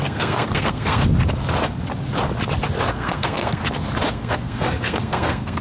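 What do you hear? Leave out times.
Footsteps of a person walking, a run of short steps throughout.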